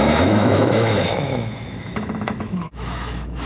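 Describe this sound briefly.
Man imitating an elephant squirting water with his mouth: hissing, spraying blows through the lips, the long middle one with a rough throaty rumble under it.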